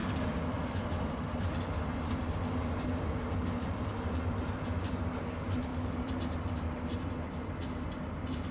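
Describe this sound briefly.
Diesel-hydraulic shunting locomotive of the DB class 290/294 type passing slowly.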